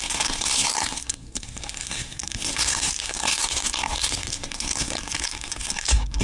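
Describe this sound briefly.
Blocks of gym chalk crushed and crumbled between the hands, giving dry, powdery crunching and crackling in uneven waves.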